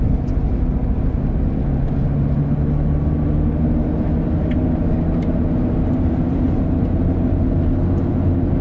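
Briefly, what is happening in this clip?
A motor vehicle's engine running under way with a heavy low rumble.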